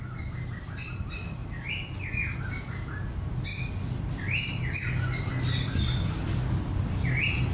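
Marker squeaking on a whiteboard while writing: a string of short, high squeaks, many sliding down in pitch, coming irregularly stroke by stroke over a steady low hum.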